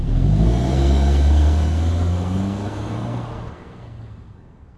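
Car engine revving as the car accelerates hard away, its pitch rising, then fading out as it drives off into the distance.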